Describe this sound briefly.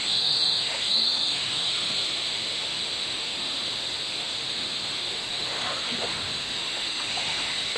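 Shallow river flowing steadily over a sandy bed and snags, a constant trickling rush.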